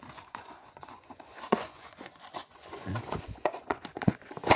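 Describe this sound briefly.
A plastic-and-cardboard blister pack being torn open and crinkled by hand.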